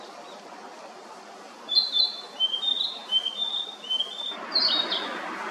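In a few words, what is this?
bird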